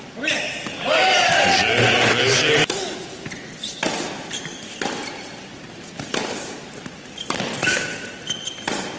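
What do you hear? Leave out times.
A tennis rally on an indoor hard court.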